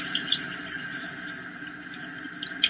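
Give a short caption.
High, thin chirps and squeaks from bald eagles at the nest while a fish is being torn up for feeding.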